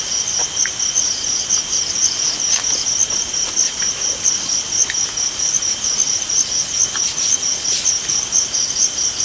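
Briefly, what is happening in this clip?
A chorus of night insects chirring without a break: a high, rapid pulsing trill over a steadier high tone.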